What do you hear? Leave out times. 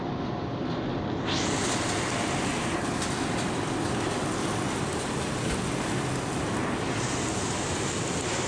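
Puffed-snack extruder line machinery running, with its conveyor dryer: a loud, steady mechanical noise with no pauses.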